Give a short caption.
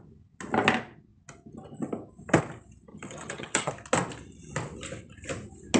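Computer keyboard keys clicking and clattering as they are prodded and pried at with a hand tool: about a dozen irregular sharp plastic clicks and taps, with quieter handling noise between.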